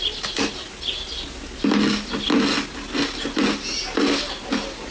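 Ice coated in matcha powder being bitten and chewed close to the microphone. There is one sharp crack from the bite about half a second in, then a run of loud, sharp crunches about every half second as the ice is chewed.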